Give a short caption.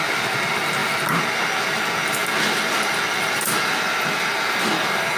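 Electric heat gun running steadily with its fan whirring while it heats a refrigerator's emblem sticker to soften the adhesive, with a couple of light clicks along the way.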